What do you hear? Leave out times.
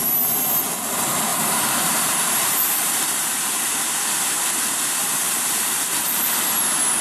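A radio-controlled model jet's small turbine engine running on the ground, with a loud high whine.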